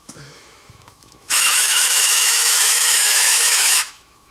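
Salt grinder grinding sea salt: one steady whirring grind that starts about one and a half seconds in and stops after about two and a half seconds.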